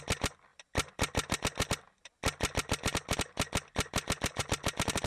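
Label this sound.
paintball gun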